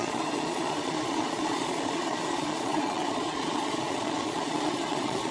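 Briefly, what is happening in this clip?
Handheld gas torch burning with a steady hiss, its flame heating the soldered copper joints of an old shower valve to melt the solder so the valve can be taken off.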